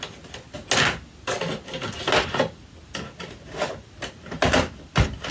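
Hard plastic dollhouse parts clacking and knocking as a railing piece is handled and pushed into the floor base: a handful of sharp clicks, the loudest about two seconds in and again near the end.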